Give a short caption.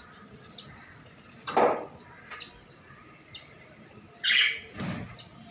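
Budgerigars chirping.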